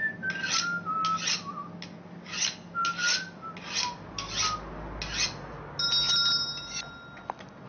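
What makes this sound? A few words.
rasping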